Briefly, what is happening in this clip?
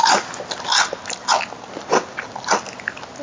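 A crisp snack being bitten and chewed close to a clip-on microphone: a few loud crunches first.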